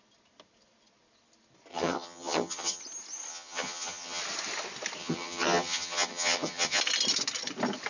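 A car's driver door is unlatched and opened about one and a half seconds in, and a person climbs into the driver's seat, with rustling, clicks and keys jangling. A heavy thump about five and a half seconds in is the door being shut.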